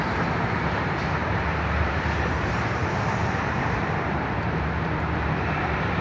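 Steady city street traffic noise: a continuous rumble and hiss of passing vehicles, with no distinct events.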